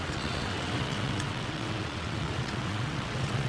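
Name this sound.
street traffic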